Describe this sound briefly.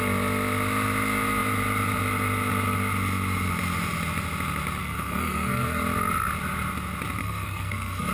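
Motorcycle engine running under way, its pitch rising and falling several times as the rider works the throttle.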